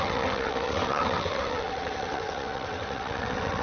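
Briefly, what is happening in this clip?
Suzuki V-Strom 650's V-twin engine running at low speed, its note rising and falling gently as the bike rolls slowly along.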